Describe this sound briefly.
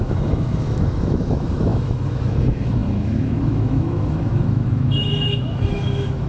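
Motorcycle engine running steadily while riding through city traffic.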